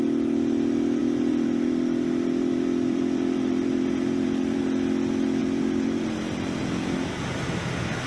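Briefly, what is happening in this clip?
Cagiva River 500's single-cylinder engine running at a steady cruise, heard from on board over wind rush.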